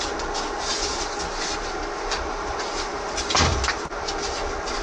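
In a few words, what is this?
wood scraping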